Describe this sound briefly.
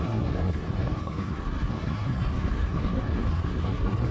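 Wind rushing over a GoPro 7's microphone on a bicycle coasting fast downhill: a steady low rumble, with a thin steady whine held above it.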